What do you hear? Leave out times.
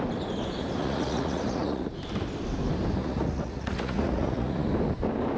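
An indoor rental go-kart driven at racing speed, heard from a camera mounted on the kart: steady, loud motor and chassis-vibration noise, with brief higher-pitched hissing a few times.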